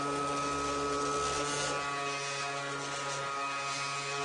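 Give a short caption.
Power sanding of wooden parts.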